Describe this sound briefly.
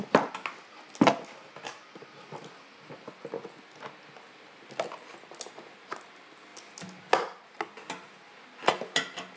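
Toy packaging being handled and worked at: irregular clicks, taps and knocks of plastic and cardboard with soft rustling between them.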